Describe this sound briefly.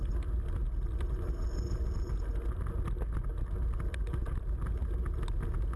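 Steady low rumble of wind buffeting the camera's microphone and a 29er mountain bike's tyres rolling over a dirt trail, with scattered knocks and rattles from bumps.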